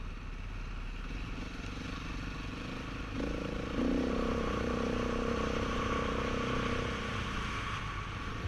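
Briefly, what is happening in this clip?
Off-road vehicle's engine running under way, with wind rushing over the microphone.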